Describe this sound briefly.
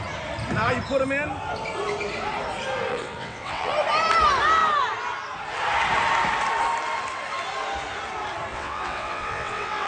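Basketball being dribbled and bouncing on a hardwood gym floor during play, with indistinct voices of players and spectators around it.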